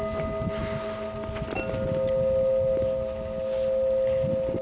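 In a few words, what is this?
ringing tone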